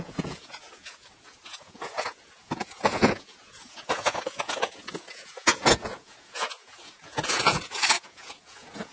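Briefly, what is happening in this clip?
Irregular knocking, clattering and scraping of wooden boards and metal door frames being shifted in a stack and pulled out by hand.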